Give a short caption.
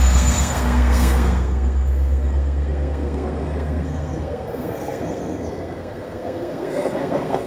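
GO Transit MP40PH-3C diesel locomotive passing close by.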